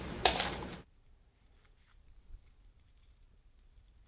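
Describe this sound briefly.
Plastic 3x3 speed cube turned by hand.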